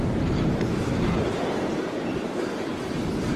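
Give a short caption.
Freight train rolling past, with a steady rumble of wagons on the rails and repeated clicks of wheels over rail joints.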